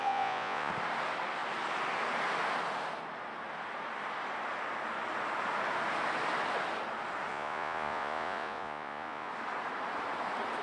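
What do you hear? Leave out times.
Freeway traffic noise, with vehicles swelling and fading as they pass.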